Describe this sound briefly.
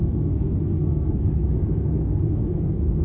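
Cabin noise of a Boeing 787-9 on its takeoff roll, engines at takeoff thrust: a loud, steady rumble with a faint whine that rises slowly in pitch.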